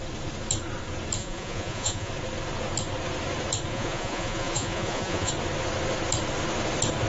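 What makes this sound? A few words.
computer mouse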